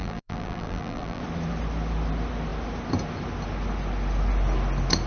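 Light metal clicks, about three in all, as a steel flange adapter ring is handled and pressed against a cast-iron turbine housing. Under them runs a low rumble that swells in the middle and eases near the end.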